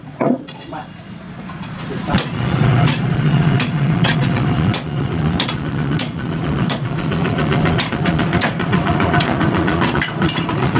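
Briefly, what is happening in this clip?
Hammer blows on a steel tuna-knife blank lying on a steel post anvil: sharp ringing strikes at an uneven pace, sledge and hand hammer.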